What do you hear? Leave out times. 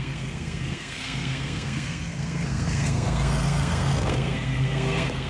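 Zero-turn riding mower's engine running steadily under load while its deck cuts tall grass.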